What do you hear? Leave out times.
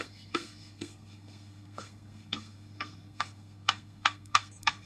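A spatula knocking and scraping against the inside of a stainless steel mixing bowl as thick cake batter is scraped out.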